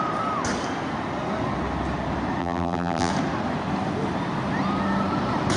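Fireworks going off: three sharp bangs a couple of seconds apart over a dense, steady noise, with short whistles gliding in pitch.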